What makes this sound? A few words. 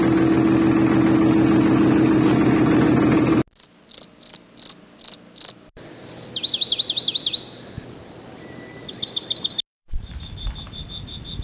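small motor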